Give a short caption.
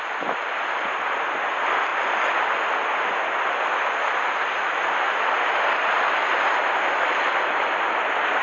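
Sea surf washing against a rocky shore, a steady hiss of moving water.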